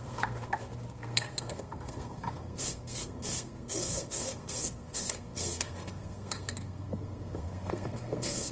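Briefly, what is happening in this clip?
Aerosol spray-paint can being sprayed in many short bursts.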